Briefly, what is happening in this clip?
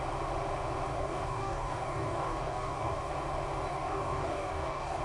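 Steady, even drone of an RC plane's E-flite Power 10 electric motor and 11x7 APC propeller in flight, mixed with a rush of air.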